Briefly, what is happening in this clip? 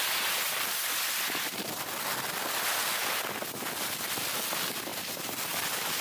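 Skis scraping over icy groomed snow on a fast descent: a dense hiss with crackly surges that rise and fall with the turns, mixed with wind rushing over the microphone.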